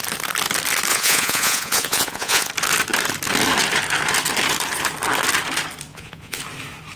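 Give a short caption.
Clear plastic film wrapping crinkling and crackling as it is pulled and peeled off a speaker by hand.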